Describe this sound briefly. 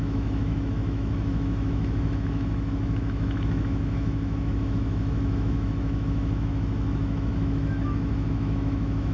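A steady machine drone with a constant hum and a low rumble, unchanging in level or pitch.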